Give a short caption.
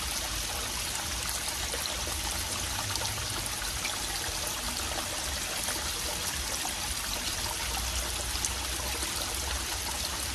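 Steady rush of running water from a forest stream, even and unbroken, with a low rumble underneath.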